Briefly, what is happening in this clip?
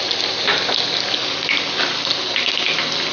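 Diamond-shaped pieces of makrout dough deep-frying in hot oil in a pan, turned with a fork.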